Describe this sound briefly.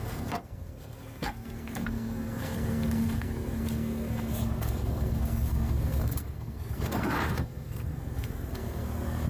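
Clunks, knocks and clatter of tools and gear being handled and lifted out of a car's boot and cabin, over a steady low mechanical hum.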